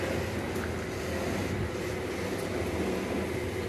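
Steady machine hum: a low drone with a few held tones over an even hiss.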